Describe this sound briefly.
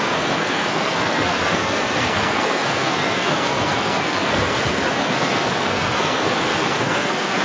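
Fast-flowing river rushing over rocks in a shallow white-water riffle, a steady, loud wash of water.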